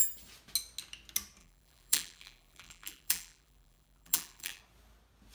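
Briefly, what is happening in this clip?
Steel wrenches clicking and clinking on the valve tappet adjusting screws of a Mopar flathead engine block as the screws are backed off: a run of sharp, irregular metal clicks.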